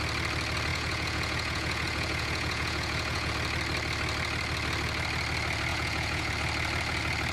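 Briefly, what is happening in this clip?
Cummins diesel engine idling steadily with its valve cover off, the rockers and injectors clattering in the open, on its first run after an injector replacement.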